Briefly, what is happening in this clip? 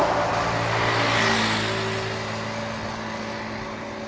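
A truck driving past.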